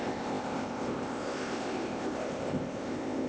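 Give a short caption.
Snowmobile engine running steadily at cruising speed, its pitch shifting up and down a little as the throttle changes.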